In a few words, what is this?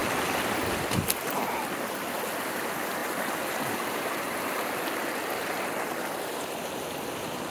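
stream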